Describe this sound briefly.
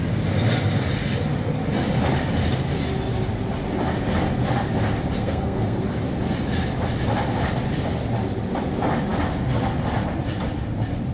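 SkyTrain train running past the platform.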